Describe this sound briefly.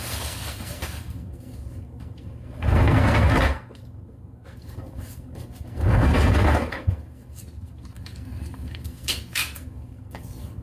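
Unpacking noises from the plastic wrap and tape on a boxed 3D printer being handled: soft rustling over a steady low hum.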